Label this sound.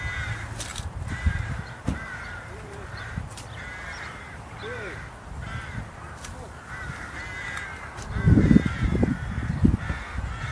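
crow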